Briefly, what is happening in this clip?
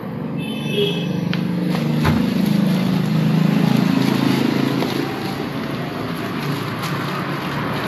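Road traffic passing, vehicles swelling and fading several times, with short horn toots.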